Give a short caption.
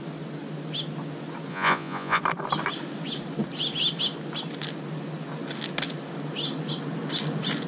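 Small birds chirping in many short, high calls, scattered and irregular, over a steady low background hum.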